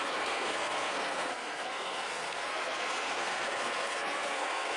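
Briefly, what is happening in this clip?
Water flowing steadily over a road where salmon are crossing, a full, even rushing noise.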